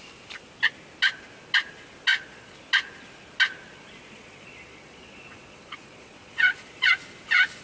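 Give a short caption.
Small collapsible umbrella flapped rapidly to imitate a hen turkey's wingbeats flying down from the roost.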